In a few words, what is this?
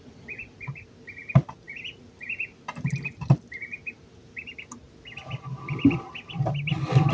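duckling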